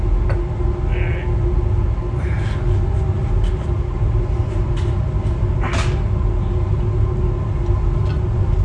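Metal parts and tools clinking and scraping during work under a car, over a steady low mechanical drone. The sharpest clink comes about five and a half seconds in.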